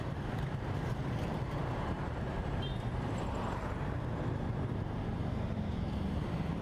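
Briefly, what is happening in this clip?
Motorcycle engine running under way, with a steady rush of road and wind noise.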